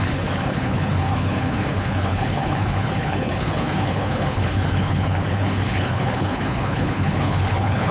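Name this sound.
boat engine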